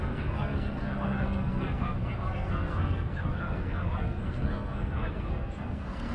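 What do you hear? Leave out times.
Farm tractor engines running as wrecked banger cars are dragged off the track, with voices in the background. The sound changes abruptly a few times.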